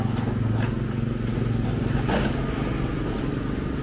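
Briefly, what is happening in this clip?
A wheeled steel-frame sign stand rolling over concrete, with a few metal clanks.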